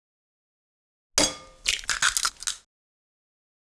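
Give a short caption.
Three eggs cracked one after another into a bowl.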